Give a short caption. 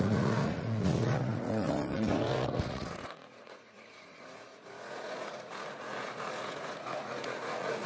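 Full-size pickup truck engines revving up and down hard while the trucks spin donuts, with tyre noise under them.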